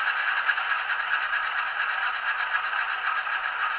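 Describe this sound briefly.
Model C-420 locomotive's LokSound 5 sound decoder playing its diesel engine idle through the small onboard speaker, with the locomotive standing still.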